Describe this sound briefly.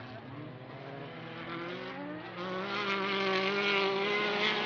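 Racing buggy engines in an autocross race, revving up and down through gear changes.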